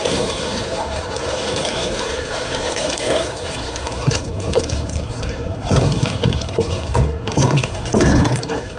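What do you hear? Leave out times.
Hand-cranked metal meat grinder being turned, grinding raw meat, with many small clicks and knocks from the crank and feed.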